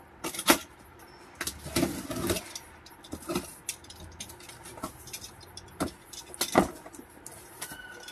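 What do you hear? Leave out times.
Cardboard carton being unpacked by hand: the tape is slit, the flaps are opened and the packing is rustled and scraped, with scattered knocks and clicks.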